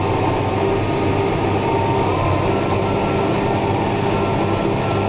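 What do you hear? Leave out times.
Tractor engine running steadily under load while pulling a ripper through the soil, a constant drone with a few steady humming tones.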